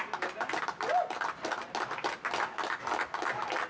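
A small group of people clapping their hands, many quick claps overlapping throughout.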